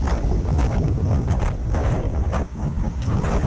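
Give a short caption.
Heavy wind noise on a motorcycle rider's camera microphone at freeway speed, loud and gusty even though the bike has a windshield.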